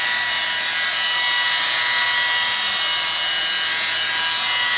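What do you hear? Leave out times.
Electric rotary polisher with an 8-inch compounding Turbobuff foam pad running steadily against painted bodywork, giving an even whine that holds a constant pitch.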